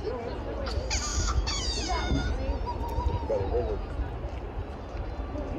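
Distant voices of people climbing the rock slope, with a high-pitched call about half a second in that falls away over the next second or so. A steady low rumble of wind on the microphone runs underneath.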